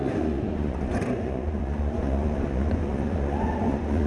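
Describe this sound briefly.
Midget race car's engine heard from onboard, running at low revs as the car rolls slowly off the track after its run.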